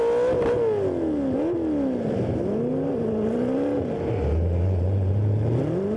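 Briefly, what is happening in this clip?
Demolition derby car engine running through open exhaust stacks that stand straight up through the hood, revved hard again and again.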